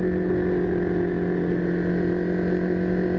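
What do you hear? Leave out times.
Sport motorcycle engine running hard on a race track, heard from a camera mounted on the bike.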